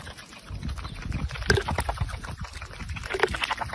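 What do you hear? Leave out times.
Mallard hen dabbling water from a cupped hand: a rapid run of wet bill clicks and slurps.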